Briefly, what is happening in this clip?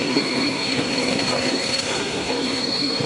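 Bagless upright vacuum cleaner running on a rug and sucking up scattered confetti, a steady high whine over the motor noise with a fine crackle of debris going up the nozzle. Its loudness swells and dips several times as it is worked over the mess.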